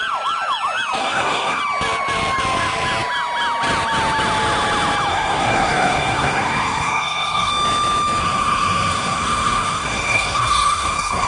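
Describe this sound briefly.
Several fire truck and police car sirens sounding at once as the vehicles pass, overlapping slow wails and rapid yelps.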